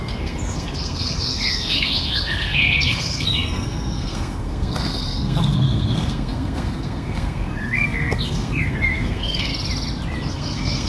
Schloss Charlottenburg, Berlin, Germany - Birds at Schloss Charlottenburg
Birds at Schloss Charlottenburg. People pass by in conversation, footsteps on gravel.
recorded with Tascam DR 100 mkiii